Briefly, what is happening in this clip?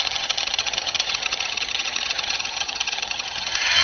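Several small pocket bike engines idling on the starting grid and being blipped.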